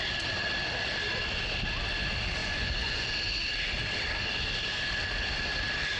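Mitsubishi F-2 fighter's single General Electric F110 turbofan whining steadily at low taxi power as the jet rolls past, a high steady whine over a low rumble.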